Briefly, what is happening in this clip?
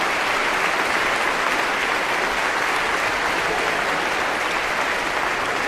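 Small crowd applauding steadily.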